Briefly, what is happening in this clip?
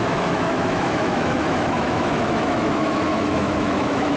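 Steady loud rumble of a metro station, with a train running along the tracks and a faint steady whine over the noise.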